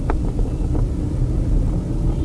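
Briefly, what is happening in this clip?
Car driving, heard from inside the cabin through a dashcam: a steady low engine and road rumble.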